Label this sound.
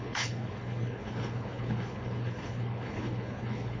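ice pan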